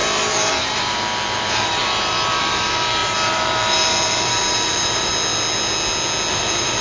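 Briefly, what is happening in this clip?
Table saw running and ripping a thin strip of wood.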